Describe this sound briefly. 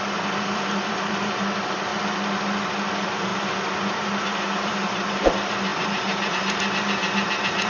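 Kearney & Trecker horizontal milling machine running steadily at 480 RPM, its arbor-mounted cutter taking a full-depth groove cut along a Delrin shaft under power feed.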